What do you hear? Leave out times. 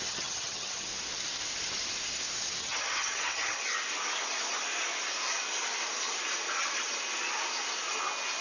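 Air plasma cutter (Unimig Razor Cut 45) on a CNC table cutting 3 mm aluminium plate: a steady loud hiss of the arc and its air flow.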